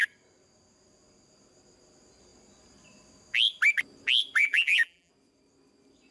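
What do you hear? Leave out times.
Red-whiskered bulbul singing.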